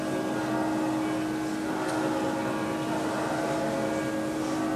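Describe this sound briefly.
Church choir singing long, held chords in a resonant church.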